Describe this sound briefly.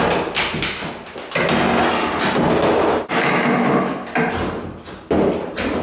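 Flat pry bar knocked and levered behind painted wooden door casing, with irregular knocks and scraping as the trim is worked loose from the wall.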